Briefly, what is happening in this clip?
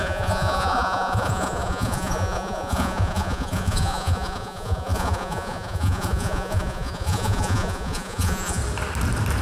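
Several basketballs bouncing on a hardwood gym floor in a continuous, irregular patter of dull thuds, with players' voices calling out now and then.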